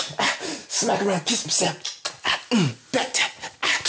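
A man's voice making short wordless vocal sounds: falling cries and breathy, percussive mouth noises in quick bursts.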